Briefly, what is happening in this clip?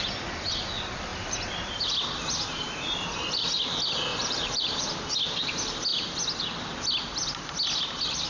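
Small birds chirping over faint steady background noise.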